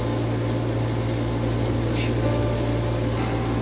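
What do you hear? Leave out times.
A steady low hum runs unbroken.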